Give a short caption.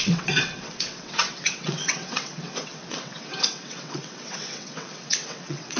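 A person eating noodle soup.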